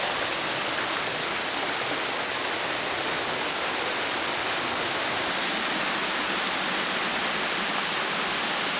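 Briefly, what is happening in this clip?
Waterfall pouring into a rocky pool.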